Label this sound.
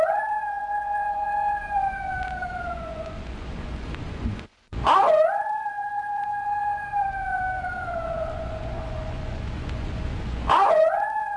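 howl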